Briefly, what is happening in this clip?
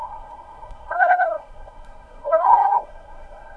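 Common loon calling.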